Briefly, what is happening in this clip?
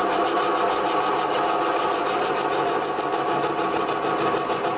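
Small benchtop metal lathe running with its chuck spinning a casting: a steady motor-and-gear whine made of several tones.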